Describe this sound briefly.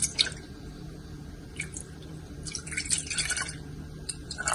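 Milk poured into an empty stainless steel saucepan: faint liquid splashing in two short stretches.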